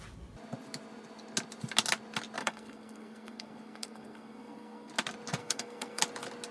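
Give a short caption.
Handling noise as a prosthetic leg is put back on: scattered light clicks and taps, coming in small clusters.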